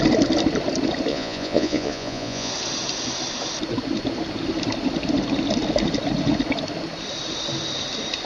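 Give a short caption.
Scuba diver's regulator breathing underwater.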